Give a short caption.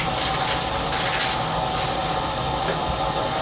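Refrigerator being opened and rummaged: a few light clicks.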